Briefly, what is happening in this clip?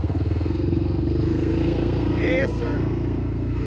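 ATV (four-wheeler) engine running steadily under light throttle while being ridden.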